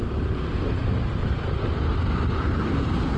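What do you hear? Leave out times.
Yamaha NEO scooter engine running under way, its pitch rising and falling with the throttle. Wind rumbles on the microphone and other traffic can be heard.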